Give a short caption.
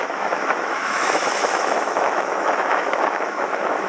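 Steady rush of wind and road noise while riding a bicycle along a road.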